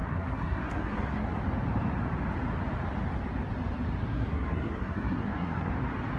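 Steady outdoor background rumble and hiss, with no distinct event in it.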